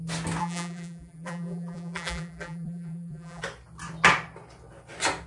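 Small cardboard box being handled and opened on a sink counter: a run of short scrapes, rustles and knocks, the sharpest knock about four seconds in.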